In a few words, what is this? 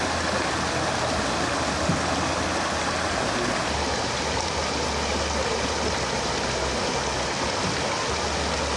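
stream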